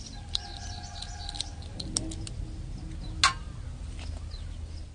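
Small freshwater crabs' shells being broken open by hand to pull out the meat: scattered small clicks and cracks, with one sharp crack about three and a half seconds in. Birds chirp in the background.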